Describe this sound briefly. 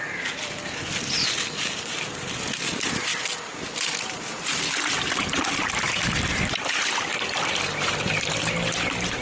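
A freshly caught tilapia thrashing and splashing in a plastic bucket of water, with irregular sloshing and splashes.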